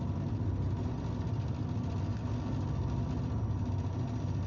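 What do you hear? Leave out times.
Hydrofoil's engines running steadily at speed, a loud, even drone with a low hum, heard from inside the passenger cabin.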